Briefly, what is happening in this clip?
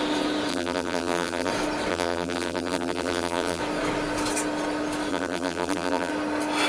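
Tatra T6A5 tram running slowly and easing off, heard from inside the driver's cab: a steady hum over an even haze of running noise.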